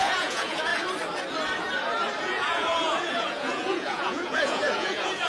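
A man speaking through a microphone, with many voices of a crowd chattering over and around him.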